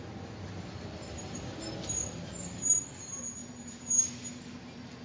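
Motor vehicle noise: a steady low rumble, with two brief louder swells about three and four seconds in that carry some high hissing tones.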